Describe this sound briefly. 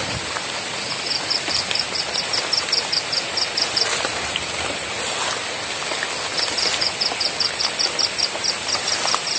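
Night insects calling: a steady high-pitched trill throughout.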